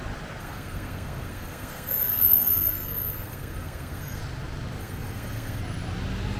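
City street traffic: a motor vehicle's low, steady engine rumble that grows a little louder near the end, with a brief high-pitched sound about two seconds in.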